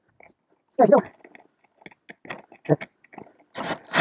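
A man's short wordless vocal sounds and scattered small clicks from handling a cordless drill and screws, before the drill runs.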